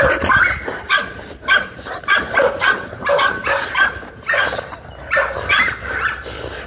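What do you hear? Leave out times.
Pit bull-type dogs barking and yipping over and over as they play tug-of-war with a rope toy.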